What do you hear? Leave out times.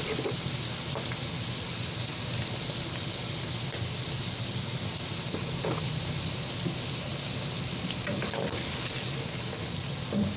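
Cream and sautéed tuna and mushrooms sizzling in a hot nonstick wok, with a few sharp knocks of a wooden spatula against the pan as it is stirred.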